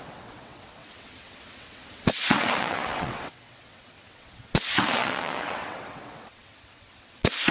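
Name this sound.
rifle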